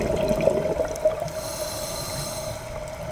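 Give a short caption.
A scuba diver breathing through a regulator, recorded underwater.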